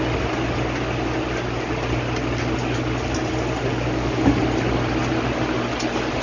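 Raccoons eating dry kibble from a metal pan, with faint scattered crunching and clicking over a steady low hum. A single small knock comes near the end.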